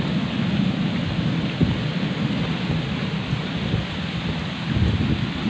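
Heavy rain in a windy storm pouring steadily onto the hut and its plastic sheeting, under a continuous low rumble, with a sharper thud about two seconds in.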